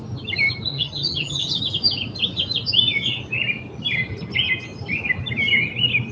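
Backyard songbirds chirping and singing in a continuous stream of quick, high notes and short trills.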